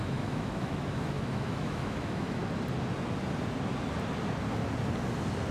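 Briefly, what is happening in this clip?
Steady city ambience.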